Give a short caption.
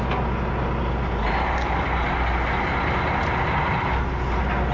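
A fishing party boat's engine running with a steady low drone.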